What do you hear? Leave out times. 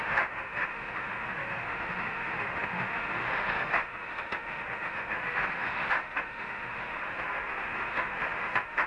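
Steady, thin hiss of radio static on an open Apollo 11 space-to-ground communication channel, broken by a few sharp clicks.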